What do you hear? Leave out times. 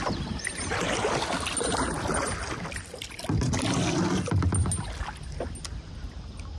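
Small waves lapping and slapping against a plastic kayak hull.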